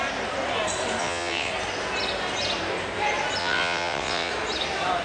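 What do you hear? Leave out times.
Busy hall ambience at a roller derby bout: indistinct voices and the steady rumble and knocking of roller skates on the flat concrete track, echoing in a large room.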